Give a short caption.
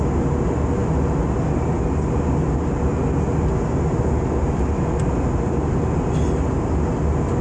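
Steady drone of an airliner's cabin in flight: engine and airflow noise, strongest at the low end, with a faint steady hum running through it.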